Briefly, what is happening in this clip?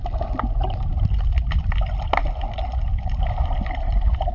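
Muffled underwater sound picked up by a camera in a waterproof housing.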